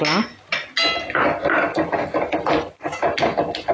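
Steel ladle stirring and scraping a thick masala in a stainless-steel pan, with repeated clinks against the pan and a short metallic ring about a second in.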